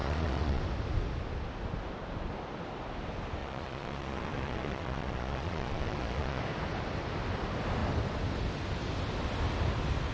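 Ocean surf washing on a beach, a steady wash that eases for a few seconds and then slowly builds again, with wind rumbling on the microphone.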